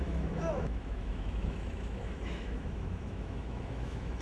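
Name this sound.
car engine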